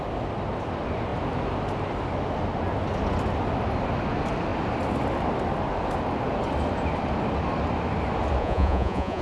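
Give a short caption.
City street ambience heard from a moving bicycle.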